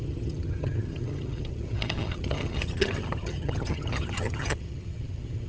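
Largemouth bass let go over the side of a canoe: water splashing and sloshing for about three seconds from about one and a half seconds in, stopping suddenly, over a low wind rumble on the microphone.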